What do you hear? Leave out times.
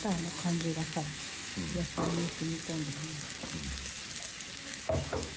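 Venison and vegetables sizzling steadily on a hot round iron griddle, with chopsticks moving the food.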